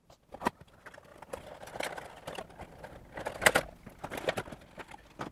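A cardboard Funko Pop box being opened and handled, and the figure taken out of its plastic tray: rustling with a few sharp clicks and taps.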